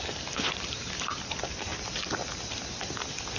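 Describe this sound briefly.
A dog licking and chewing soft food off a wooden board.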